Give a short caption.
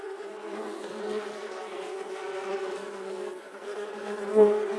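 A steady buzzing hum, a low drone with a stack of overtones that wavers slightly.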